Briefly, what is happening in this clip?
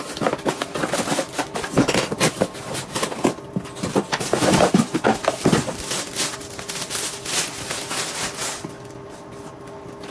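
Packaging being handled during an unboxing: cardboard boxes opened and moved, plastic wrapping rustling and crinkling, and scattered clicks and knocks as plastic parts are handled and set down on a carpet.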